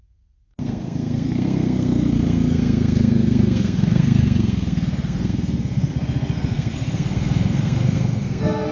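Diesel locomotive engines running as a train drawn by two locomotives approaches out of sight: a loud, low, throbbing rumble that starts suddenly about half a second in. About eight and a half seconds in, the locomotive horn begins to sound with a steady chord.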